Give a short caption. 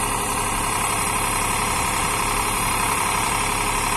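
Eicher farm tractor's diesel engine running at a steady speed while its rear-mounted agriBULL backhoe digs soil, with a faint brief knock now and then.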